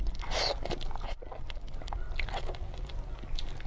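Close-miked eating sounds: bites into soft durian flesh and chewing, with many short mouth clicks and smacks.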